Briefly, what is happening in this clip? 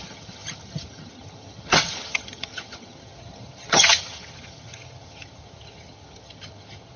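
FiveJoy survival shovel's blade chopping into a fallen log: four sharp strikes.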